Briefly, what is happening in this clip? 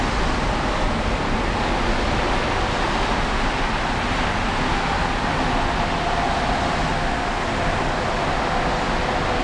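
Airbus A340-300's four jet engines at takeoff thrust: a steady roar with a faint whine that drifts slightly in pitch.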